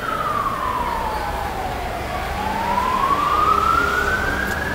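Emergency-vehicle siren wailing in a slow sweep: its pitch falls for about two seconds, rises for about three and a half, and starts to fall again near the end.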